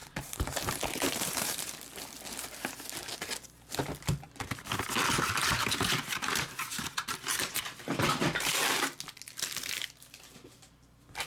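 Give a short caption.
Tearing and crinkling as a sealed trading-card hobby box is opened and its foil-wrapped pack is handled, in irregular bursts with short pauses.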